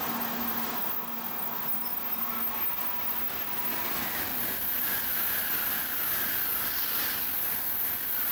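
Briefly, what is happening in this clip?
Shinkansen trains passing through a station at high speed with a loud rushing roar of wheels and air, in two passes.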